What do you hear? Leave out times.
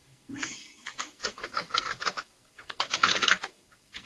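Computer keyboard typing: faint, irregular keystrokes in short clusters with pauses between them.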